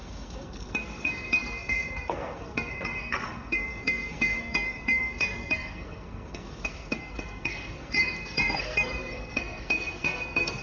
Nördliche Innenstadt, Potsdam, Germany - Re-laying the stones in the Old Market
Soundscape in the late afternoon as stones are cut and knocked into place within the rather intricate patterns designed for paving the square. This whole central area of Potsdam is being restored back to it's former 18th century glory after the impact of the DDR. Some gains but certainly losses too as some impressively brutalist communist architecture is demolished.